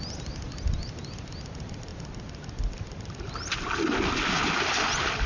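A cast net thrown while wading in a shallow pond: a splash and swish of water starting about three and a half seconds in and lasting about a second and a half, over a quiet background of faint high chirping.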